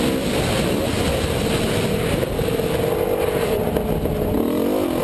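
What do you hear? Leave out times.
Dirt bike engine running under load with wind rushing over the microphone, its pitch shifting with the throttle.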